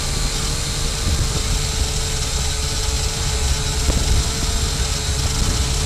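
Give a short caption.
Syma X8W quadcopter's brushed electric motors and propellers whining steadily, picked up by the action camera mounted on the drone. Heavy wind rumble buffets the microphone underneath.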